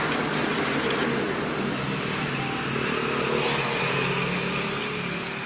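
A motor running with a steady low hum that fades gradually.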